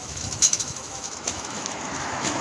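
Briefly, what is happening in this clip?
Bicycle rear freewheel ticking as the Schwinn Collegiate coasts, a rapid run of small clicks over faint road hiss.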